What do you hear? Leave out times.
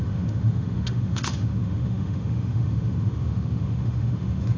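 Steady low rumble of a large drum fan running.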